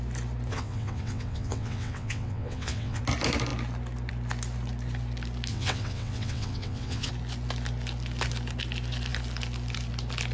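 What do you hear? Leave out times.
Plastic packaging being handled and unwrapped, crinkling and crackling in irregular small bursts.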